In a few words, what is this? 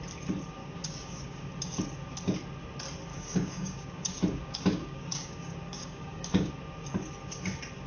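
whisk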